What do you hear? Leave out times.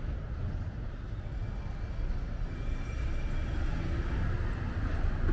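Town street traffic noise.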